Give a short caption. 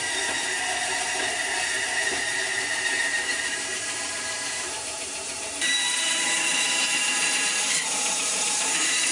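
Record Power bandsaw running and cutting into a lime-wood blank: a steady hissing whine whose tone shifts a few times as the wood is fed into the blade.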